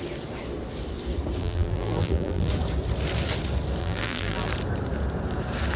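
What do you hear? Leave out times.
Running noise inside the carriage of an MCC Lastochka (ES2G) electric train in motion.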